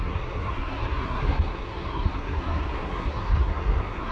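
Steady rushing of white water in a canyon, with wind buffeting the microphone.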